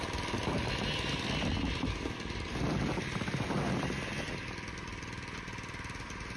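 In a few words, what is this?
engine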